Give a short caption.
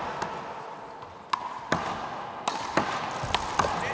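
One-wall big-ball handball rally: the rubber ball is struck by hand and hits the wall and floor in a long run of sharp smacks, echoing through a gymnasium.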